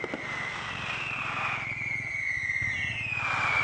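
Whistling fireworks: a long whistle that slowly falls in pitch, then a second one starting about three seconds in, with a few sharp crackling pops near the start. A steady low vehicle engine runs underneath.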